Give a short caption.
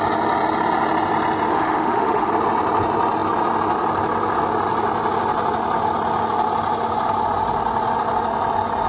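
Sound decoder in a Minerva O gauge Class 14 'Teddy Bear' diesel model playing a steady diesel engine running sound through the model's small speaker, its pitch wavering gently as the locomotive moves its train.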